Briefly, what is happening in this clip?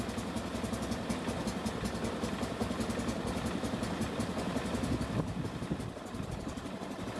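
Petrol rotary lawnmower engine running steadily with the self-propelled drive engaged. The drive shaft spins but the rear wheels don't turn, a drive fault that the owner can't yet place.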